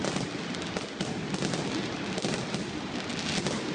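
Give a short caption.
Fireworks display going off: a dense, continuous crackle of many rapid pops from glittering crackle-star bursts.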